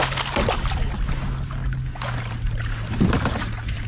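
Water splashing and sloshing at a small boat's side as a hooked bass is played and brought toward the landing net, with irregular knocks of gear handling. A steady low hum runs underneath and drops slightly in pitch about halfway through.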